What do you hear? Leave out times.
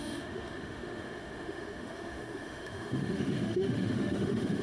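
Scuba diver breathing through a regulator underwater: a short hiss on each inhale.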